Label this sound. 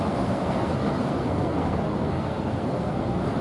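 wind and water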